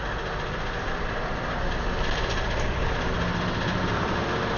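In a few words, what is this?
bus engine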